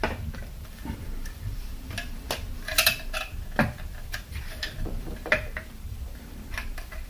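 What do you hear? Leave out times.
Irregular light clicks and taps of hand tools and small fittings being handled during electrical fitting work.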